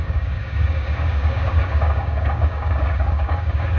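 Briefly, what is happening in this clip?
Onboard sound of a long-travel Subaru Outback racing over a rocky dirt track: a heavy, steady low rumble with constant irregular rattling and clattering as the car pounds over rocks and ruts.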